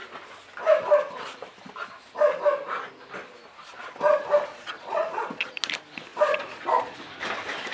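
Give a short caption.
Dogs play-fighting.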